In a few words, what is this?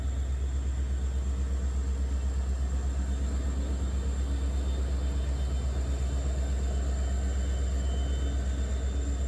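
freight train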